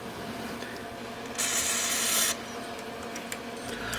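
One short hiss from an aerosol can of contact cleaner, just under a second long and starting about one and a half seconds in, sprayed onto the oscilloscope's dirty switches and potentiometers. A few faint ticks of handling around it.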